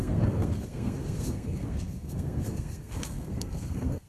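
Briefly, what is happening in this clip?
Wind buffeting the microphone in gusts, a low rumble, with footsteps on dry tilled soil.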